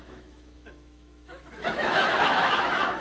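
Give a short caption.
Studio audience laughing.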